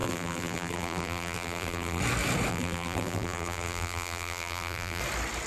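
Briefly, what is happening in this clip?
HO scale model steam locomotive running around the layout: its small electric motor and gears whir over the rattle of wheels on track, with a couple of sharp clicks.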